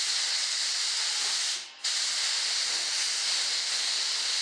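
Gravity-feed spray gun hissing steadily as it sprays Partall mold release, the hiss cutting out briefly about two seconds in and again near the end as the trigger is let off and pulled again.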